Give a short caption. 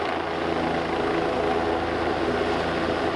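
Arizona Department of Public Safety rescue helicopter hovering close by with one skid on the rock, its rotor and turbine engine running loudly and steadily.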